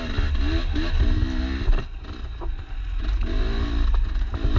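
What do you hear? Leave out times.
Dirt bike engine revving up and down again and again under hard riding, with clatter and scraping from the bike over rough ground.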